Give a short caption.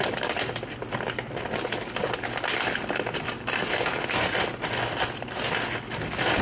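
A clear plastic bag crinkling and rustling as it is handled, in dense irregular crackles.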